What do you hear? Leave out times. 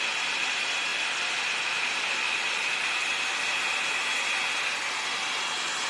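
L'Ange Max Volume hot-air brush running.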